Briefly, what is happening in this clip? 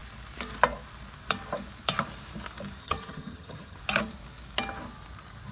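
Vegetables and garlic sizzling in a hot cast iron Dutch oven while being stirred, with many sharp knocks and scrapes of a wooden spatula against the pot.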